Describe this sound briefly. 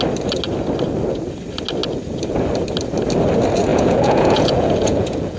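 Mountain bike rolling fast down a dirt singletrack, heard from a helmet-mounted camera: a rushing noise of tyres on dirt and wind on the microphone, overlaid with quick irregular clicks and rattles from the bike over bumps.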